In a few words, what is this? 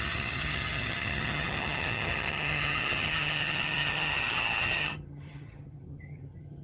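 RC car motor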